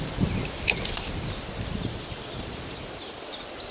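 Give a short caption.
Rustling and handling of an ultralight spinning rod and reel during a cast.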